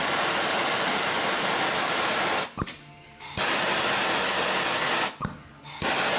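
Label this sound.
propane torch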